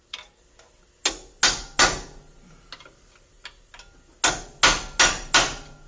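Hammer tapping a steel bar laid across the top of a truck air disc brake caliper, seating the new pad-retainer hardware. Three sharp metallic taps, a pause of about two seconds, then four more, each ringing briefly.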